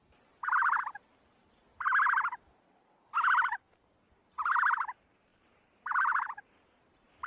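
An animal call repeated six times at an even pace, about every second and a half, each a short, buzzy, rattling croak.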